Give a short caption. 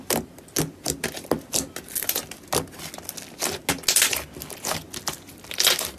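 Hands squeezing, stretching and kneading slime, making sticky crackling, popping and tearing sounds.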